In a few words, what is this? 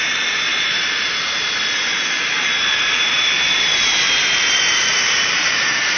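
jet engine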